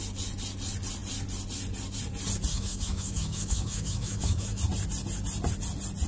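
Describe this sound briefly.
Stiff brush scrubbing a rusty hatchet head in a shallow dish of liquid, a fast run of wet, rasping back-and-forth strokes.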